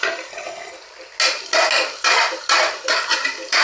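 Metal spoon scraping mashed boiled potato off a plate into an aluminium pan, knocking against the plate and pan in a run of sharp clinks about three a second from about one and a half seconds in.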